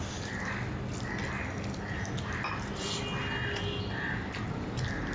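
Wet eating sounds: rice and curry mixed by hand on a plate and chewed, with a soft sound repeating about twice a second. One sharp click about two and a half seconds in.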